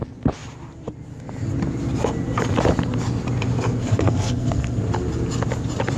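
Two dull knocks about half a second apart, then a second of near quiet. After that come light scattered taps and rustles of a hand against wood and carpet.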